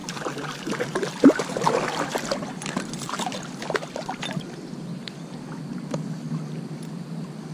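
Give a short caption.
Trout stream water trickling.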